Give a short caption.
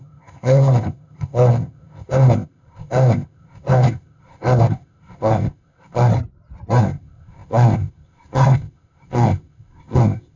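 Male lion roaring: a few long roars that fall in pitch.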